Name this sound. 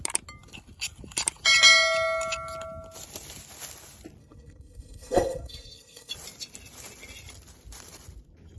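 cooking pot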